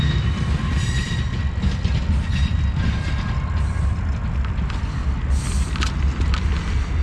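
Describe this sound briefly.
Freight train of tank cars rolling along the track: a steady low rumble with faint, thin high-pitched tones and a few clicks over it.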